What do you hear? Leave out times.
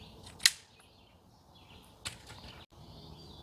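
Metal tent poles clinking and clacking as sections are handled and fitted together on an aluminium camp table: a few sharp separate clicks.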